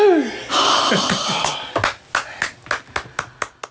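A short whoop with a pitch that rises and falls, then about a second of loud cheering and shouting, then hands clapping at about five claps a second.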